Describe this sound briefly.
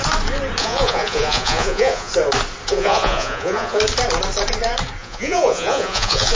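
Computer keyboard typing: quick, irregular runs of keystrokes with short pauses between them, fairly faint.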